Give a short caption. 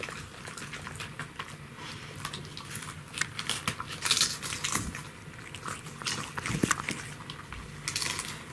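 Dogs, a Pembroke Welsh corgi among them, eating raw cabbage leaves: irregular crisp crunches and chewing, with a few louder bites.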